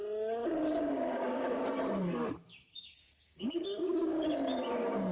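White lion roaring: two long calls, the second starting about three and a half seconds in, each dropping in pitch at its end.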